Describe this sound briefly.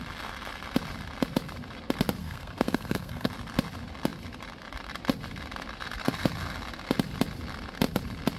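Kerala temple-festival fireworks (vedikettu) going off in a continuous barrage: a rapid, uneven string of sharp firecracker bangs and shell bursts over a steady crackling din.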